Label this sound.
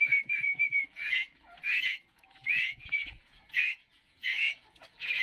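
koel chick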